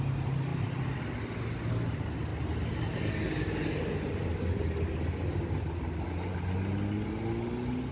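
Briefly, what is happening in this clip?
City street traffic: car engines running and tyres on the road as vehicles pass, a steady low rumble.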